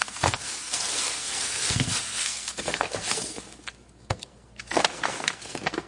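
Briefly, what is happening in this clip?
A plastic grocery bag rustling and crinkling as items are pulled out of it, with knocks of packages and a plastic cup being set down on a stone countertop.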